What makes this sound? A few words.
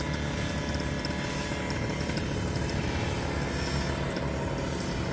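paramotor engine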